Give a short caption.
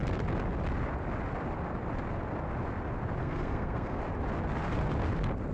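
Wind buffeting the phone's microphone on a moving two-wheeler, with road and vehicle noise beneath.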